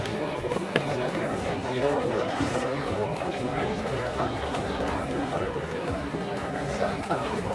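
Spectators chatting around the track: many overlapping voices in a steady murmur, with no clear words.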